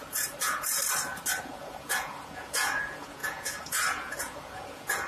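The low E string of a Squier electric guitar plucked lightly over and over, about a dozen short plucks each with a brief ring, while it is brought back up to its correct pitch.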